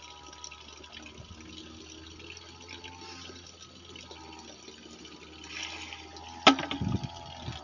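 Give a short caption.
Bamboo water knocker (pancurendang), a rat-scaring device: a bamboo tube fills from a stream, tips and spills.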